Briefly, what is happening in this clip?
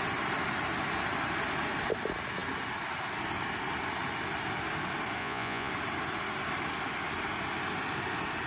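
Handheld MAPP gas torch burning with a steady hiss, heating a part so that it expands for a shrink fit onto a shaft.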